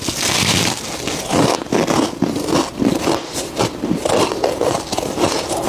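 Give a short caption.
Freezer frost being bitten and chewed close to the microphone: rapid, crisp crunches one after another.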